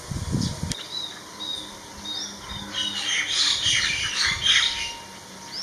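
Small birds chirping and twittering: short high chirps and little rising and falling notes, busiest around the middle.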